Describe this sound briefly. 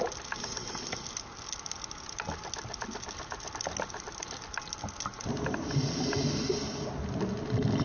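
Water and bubble noise around a camera under water, with a steady fine crackle. A few louder swells of bubbling come through.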